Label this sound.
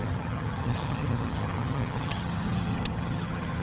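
footsteps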